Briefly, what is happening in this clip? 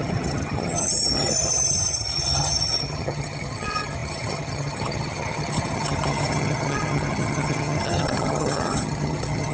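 Mack GU garbage truck with a Leach rear-loader body.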